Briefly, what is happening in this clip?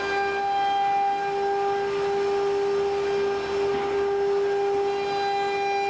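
CNC wood router running with a steady, high-pitched machine whine that holds one pitch, with faint rushes of noise now and then.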